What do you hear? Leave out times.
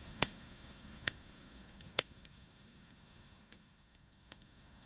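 Small wood campfire crackling, with scattered sharp pops over a steady hiss and a thin high whistle.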